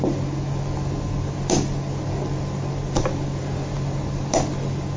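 Four short clicks about a second and a half apart, a utensil knocking against a steel mixing bowl as whipped cream is scooped out onto a cake layer, over a steady low hum.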